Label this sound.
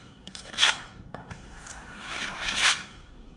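filling knife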